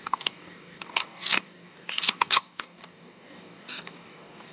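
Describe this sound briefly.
Handling noise from a pump-action shotgun held in the hands: a scatter of short clicks and rustles.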